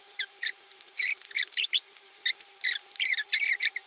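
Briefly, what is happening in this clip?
Quick run of short, high-pitched, clicky eating sounds, chewing and slurping of ramen noodles, over a faint steady hum.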